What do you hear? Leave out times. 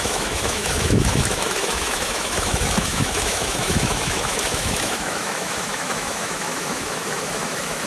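A small waterfall spilling over rocks into a pond.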